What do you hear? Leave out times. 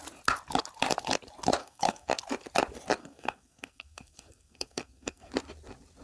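Close-up crunching and chewing of Turkestan edible clay with clay paste: a dense, irregular run of crisp cracks and crunches as chunks are bitten and ground between the teeth.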